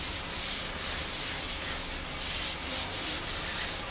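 Whiteboard eraser rubbing across a whiteboard in repeated back-and-forth strokes, about two or three a second, a faint dry scrubbing as marker writing is wiped off.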